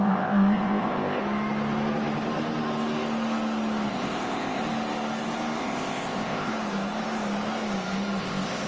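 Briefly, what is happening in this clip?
Pulling tractor's engine at full throttle through a hook down the track, its pitch wobbling up and down as it pulls.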